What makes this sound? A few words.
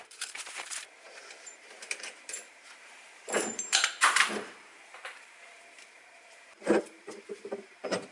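metal lathe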